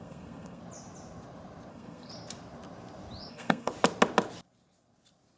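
A quick run of about six sharp clicks about four seconds in, as the motorcycle's oil drain plug comes out with the socket and old engine oil starts to drain. Faint short chirps are heard before the clicks, and the sound cuts off abruptly just after them.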